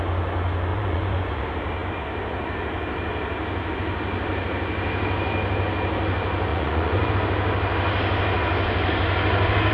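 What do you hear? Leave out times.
Diesel-electric freight locomotive of the Victorian C class (Clyde GT26C, EMD two-stroke V16) running as it approaches at the head of a train.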